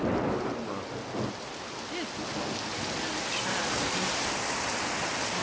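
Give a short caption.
Heavy downpour hissing steadily.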